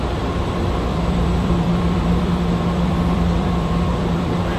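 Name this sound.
car engine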